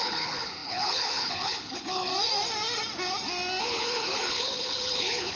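Two-stroke nitro engine of a Mugen MBX7TR 1/8-scale buggy (a fully ported OS Speed Spec 2 on a tuned pipe) revving hard, its high whine rising and falling in pitch several times as the throttle opens and closes around the track.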